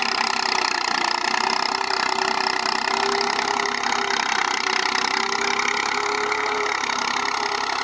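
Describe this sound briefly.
Diesel engine of a 1984-model Massey Ferguson tractor running steadily under load as it pulls an eleven-tine cultivator through tilled soil.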